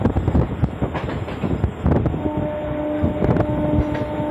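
Electric suburban local train running at speed, heard from its open doorway: the wheels clatter over rail joints and points, with wind rushing past. About halfway through, a steady pitched tone comes in and holds.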